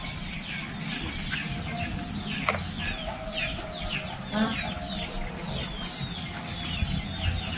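A faint, rapid series of short, high, downward-sliding chirps from birds, about three or four a second, with a single sharp click about three seconds in.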